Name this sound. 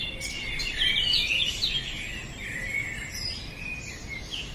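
bird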